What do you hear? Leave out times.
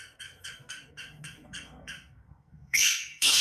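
Black francolin calling: four loud harsh notes.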